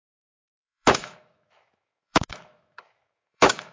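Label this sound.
rifle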